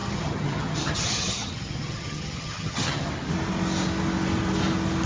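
Automatic multi-layer fabric overlocking and cross-sewing machine running with a steady mechanical hum. Short hisses of air come about a second in and again near three seconds, a higher steady whine joins about halfway through, and there is a sharp click near the end.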